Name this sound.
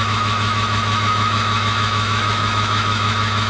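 tractor engine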